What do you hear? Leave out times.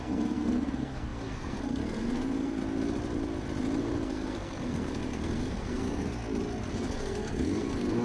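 Sherco 125 dirt bike engine under load, its revs rising and falling over and over as the throttle is worked.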